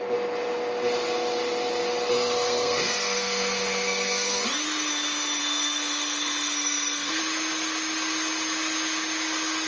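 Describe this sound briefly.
Makita cordless drill running and spinning a sewing-machine motor armature in its chuck while 1000-grit sandpaper is held against the commutator.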